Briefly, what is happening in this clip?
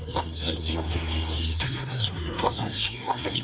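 A flock of young chickens peeping, many short high chirps overlapping one another without a break.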